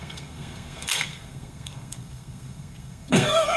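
A few small clicks and taps as makeup items are handled, the loudest about half a second in, over a quiet room. A short laugh comes near the end.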